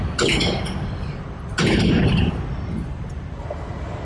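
Heavy metal knocking as iron shims are set under the base of a hoisted laminating machine and it is shifted into place: a short knock about half a second in, then a louder, longer clatter near two seconds.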